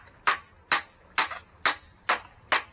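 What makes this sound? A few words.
hammer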